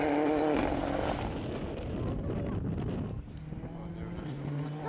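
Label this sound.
rally car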